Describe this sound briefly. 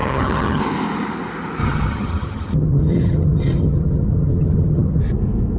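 Tesla Model 3 Performance electric car driving past.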